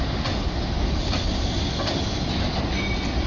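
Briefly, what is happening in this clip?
Container freight wagons rolling past on their bogies: a steady rumble of wheels on rail with a run of clicks over the rail joints. Short spells of a high-pitched hiss come through a few times.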